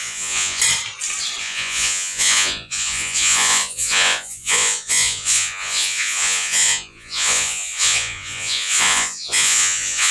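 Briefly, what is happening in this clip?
A metal spoon scraping and stirring chopped nopales and onion frying in oil in a pot, with repeated irregular scrapes and knocks over a steady hissing sizzle.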